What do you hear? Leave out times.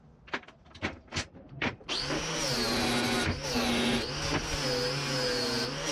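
A few light metal clinks and knocks from steel parts being handled.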